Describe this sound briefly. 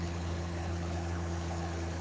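Scag Turf Tiger zero-turn mower's diesel engine.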